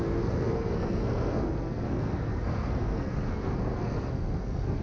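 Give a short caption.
Rusi Macho 150 motorcycle's single-cylinder engine, running a 30 mm carburettor on an otherwise stock engine, accelerating through the gears.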